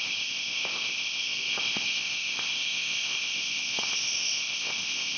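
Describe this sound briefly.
Steady, high insect chorus, typical of crickets calling in the woods at night, unchanging throughout.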